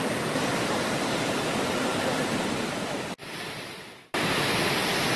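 Steady rush of a waterfall cascade, water pouring over boulders. About three seconds in it drops for a second to a fainter, fading hiss, then comes back at full strength.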